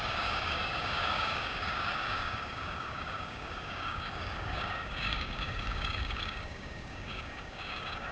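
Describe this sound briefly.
Wind rushing over the camera of a paraglider in flight, a steady low buffeting, with a high steady tone that swells and fades, loudest in three stretches.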